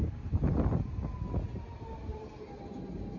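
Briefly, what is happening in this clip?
DSB Litra SA S-train electric multiple unit slowing.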